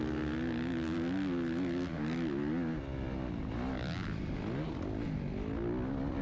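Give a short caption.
Motocross bike engine running hard around a track, its pitch rising and falling again and again as the throttle is opened and closed, with a steady rush of noise underneath.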